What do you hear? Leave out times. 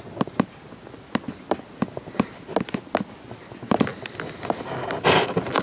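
Handling noise from a handheld phone being moved and gripped: irregular clicks and taps.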